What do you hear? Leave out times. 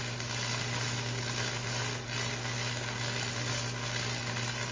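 Electric arc welding on a steel blade: the arc gives a steady crackling sizzle, with a steady low hum underneath.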